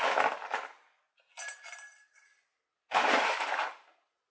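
Coarse masa (decomposed granite) stones dropped by hand into a ceramic plant pot, clattering and clinking against the pot and each other in three short bursts.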